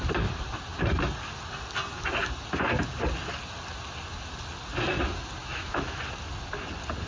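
Scattered knocks and bumps inside a van's cargo bay as a person shifts about on hands and knees on its floor, the loudest thump about half a second in.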